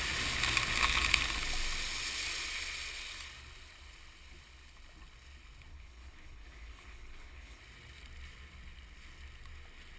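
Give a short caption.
Ford F-150's tyres rolling over wet, puddled asphalt, a steady hiss of spray over low road and wind rumble, heard from a camera mounted on the truck's side beside the front wheel.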